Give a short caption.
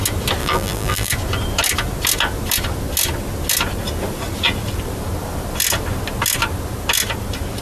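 A 10 mm wrench working a nut on an M6 threaded steel stud.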